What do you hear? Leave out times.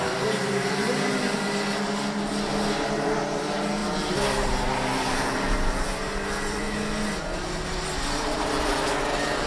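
Several Rotax 125 two-stroke kart engines running at race speed, their notes rising and falling in pitch as the karts accelerate and lift off through the corners.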